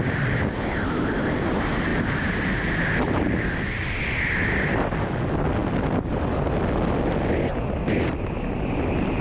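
Wind rushing over a helmet camera's microphone while descending under an open parachute canopy, with a wavering higher whistle in the first half.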